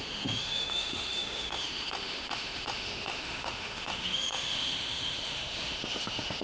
United States Minor Outlying Islands - Laysan albatross soundscape ...
Sand Island ... Midway Atoll ... open lavalier mics ... sometimes everything just kicked off ... this is one of those moments ... some birds may have been returning with food or an influx of youngsters ..? bird calls ... laysan albatross ... white tern ... bonin petrel ... black noddy ... canaries ... background noise ... traffic ... voices ...
16 March 2012, 18:35